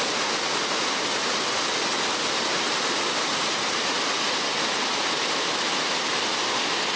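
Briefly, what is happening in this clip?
Steady rushing of a large waterfall in heavy flow, an even hiss of falling water.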